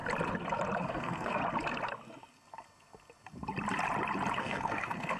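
Bubbling of a scuba regulator's exhaust heard underwater: two bursts of exhaled bubbles about two seconds long each, with a quieter pause for the inhale between them.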